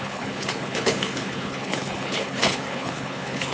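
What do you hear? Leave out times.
Scattered light clicks and taps of plastic drinking-straw panels being handled and pressed together, over a steady low hum.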